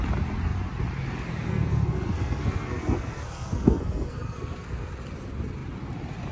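Wind buffeting the microphone in a low, uneven rumble, with a stronger buffet about three and a half seconds in, over the hiss of road traffic.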